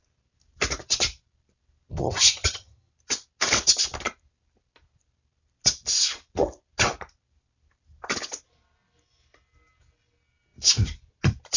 2 of 3 insectoid talking sounds I did on my phone after watching a half decent sci-fi anime with insectoids in it but didn't have a good enough talking sequence imho. •√π¶∆°¥
bug, clicking, creature, fx, gabber, insect, Insectoid, monster, mutant, sci-fi, space, weird